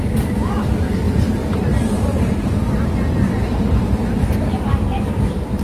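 Busy street ambience: a steady low rumble with indistinct voices in the background.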